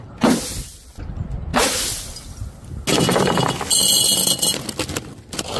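Two sharp impacts about a second apart. Then snacks poured from crinkling plastic bags into a glass Mason jar, a dense rattle against the glass.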